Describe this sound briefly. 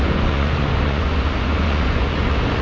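Cessna 152's Lycoming O-235 four-cylinder engine and propeller running steadily in flight, heard inside the cockpit as a constant drone with hiss.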